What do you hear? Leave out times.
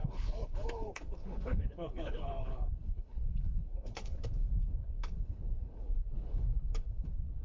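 Voices talking indistinctly in a few short stretches over a steady low rumble of wind on the microphone, with a few sharp knocks.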